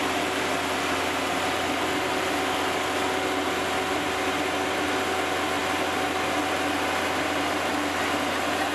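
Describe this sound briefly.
Rice combine harvester's diesel engine running steadily at a constant speed.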